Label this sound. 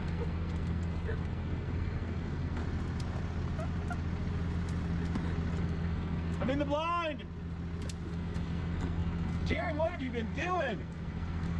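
vehicle engine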